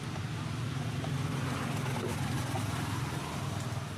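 Steady low engine rumble of motor traffic, swelling louder about one and a half seconds in as a vehicle passes, then easing off.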